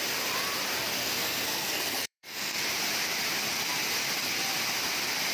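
Waterfall: a steady, loud rush of water falling onto a rock shelf and shallow pool. About two seconds in, a split-second gap of silence breaks it.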